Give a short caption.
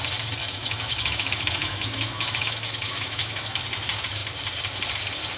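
All-purpose flour being sifted through a stainless-steel mesh sieve that is shaken by hand: a steady dry hiss with fine, rapid rattling.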